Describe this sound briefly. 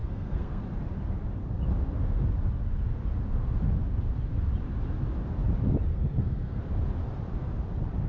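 Wind buffeting the microphone in gusty low rumbles, over choppy bay water lapping against a concrete seawall.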